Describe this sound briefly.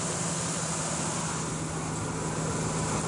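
International DT466E inline-six turbo diesel engine running steadily.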